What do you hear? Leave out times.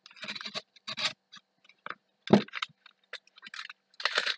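Yu-Gi-Oh booster pack wrapper crinkling as it is slit open with a knife.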